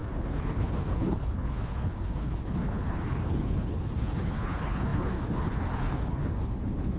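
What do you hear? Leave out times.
Steady wind rumble on a car-mounted microphone mixed with the car's road and tyre noise while driving.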